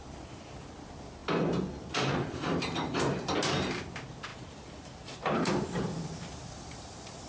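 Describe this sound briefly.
Lids and firebox door of an antique cast iron wood cookstove being handled while the fire is tended: a few short metal clanks and scrapes.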